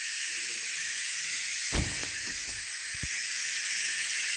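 A steady hiss of workshop noise throughout. About two seconds in, a car door shuts with a sharp thud, followed by a few lighter knocks.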